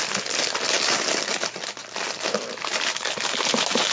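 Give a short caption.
Plastic packaging crinkling as it is handled.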